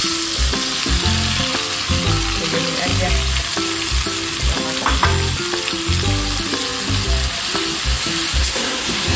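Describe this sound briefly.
Oncom, chilies and lime leaves sizzling steadily in hot oil in a wok while a wooden spatula stirs and scrapes them around.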